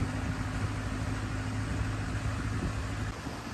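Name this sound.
boat engine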